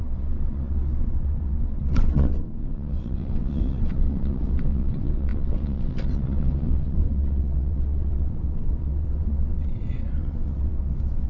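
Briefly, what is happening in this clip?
Steady engine and road rumble inside the cabin of a moving Honda sedan.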